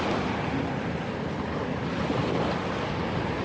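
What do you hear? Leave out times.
Steady low hum of a cabin cruiser's engine motoring past, under wind rushing on the microphone.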